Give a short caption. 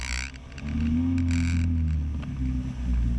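Polaris personal watercraft running fast across the water, its engine note swelling a couple of times, under heavy wind buffeting on the microphone and the hiss and slap of spray.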